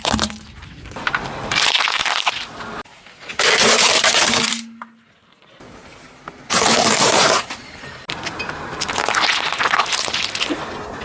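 A car tyre rolling over and crushing objects: bursts of sharp cracking, popping and crunching, starting with a pile of gel water beads bursting under it. There are several separate bursts with short breaks between them.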